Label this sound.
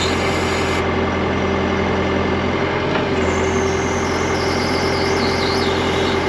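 excavator engine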